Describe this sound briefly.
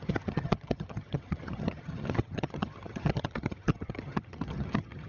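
Heavy rain pattering on a plastic bag wrapped over the camera, a dense stream of sharp, irregular taps close to the microphone.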